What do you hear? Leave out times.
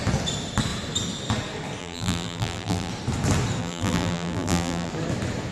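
Several basketballs being dribbled on a wooden gym court, the bounces overlapping in an uneven, continuous patter that echoes in the large hall, with voices in the background.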